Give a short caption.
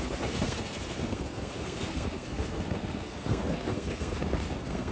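Passenger train running fast, heard from an open window: steady rumble of the carriage on the track with wind rushing over the microphone.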